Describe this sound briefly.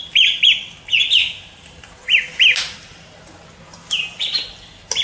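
Ducklings peeping: short, high chirps coming in quick clusters over and over, with a few faint clicks among them.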